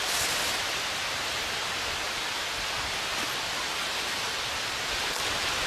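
Steady, even outdoor hiss, with one sharp click about five seconds in as gear is handled in a backpack.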